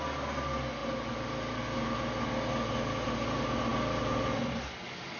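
Small mini-ATV engine running steadily on a roller dynamometer, with a steady whine over a low hum; about five seconds in the hum and whine drop away as it slows down.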